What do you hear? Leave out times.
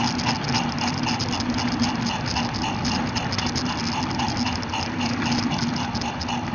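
Heard from on board a G-scale LGB 0-4-0 Porter model train on the move: a steady electric-motor and gear hum, with the wheels clicking and rattling along the track.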